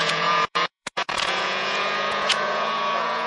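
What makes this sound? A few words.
car engine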